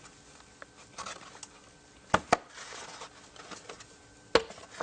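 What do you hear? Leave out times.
Hard plastic clicks and knocks as a BMW i8's engine cover and oil filler cap are worked loose by hand.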